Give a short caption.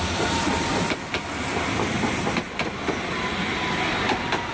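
Hiroshima Electric Railway 5100-series Greenmover Max low-floor articulated tram passing close by: its rolling noise builds to a peak mid-way and fades as it moves off. Sharp clicks, several in quick pairs, come as its wheels go over rail joints, with a faint whine under them.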